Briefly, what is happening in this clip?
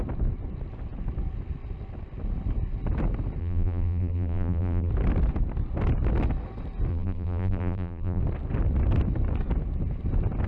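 Heavy wind buffeting and road rumble on a bicycle-mounted camera's microphone while riding in a group on the road.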